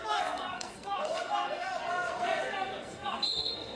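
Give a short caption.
Voices of coaches and spectators calling out in a gym hall during a wrestling bout.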